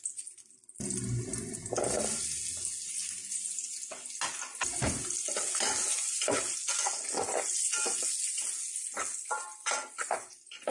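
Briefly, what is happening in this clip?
Garlic sizzling in hot oil in a metal pot while a spatula scrapes and taps the pot bottom as it is stirred; this is the sautéing of aromatics.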